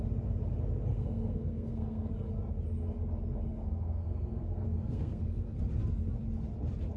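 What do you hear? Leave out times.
Volvo B9TL double-decker bus's diesel engine and Voith automatic gearbox heard from inside the upper deck, running under load as the bus drives.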